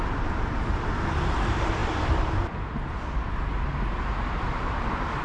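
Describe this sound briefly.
Road traffic.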